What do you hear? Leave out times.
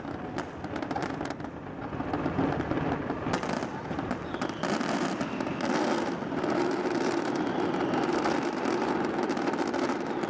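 Aerial fireworks shells bursting over water in a dense barrage: many sharp bangs in quick succession over a continuous rumble and crackle.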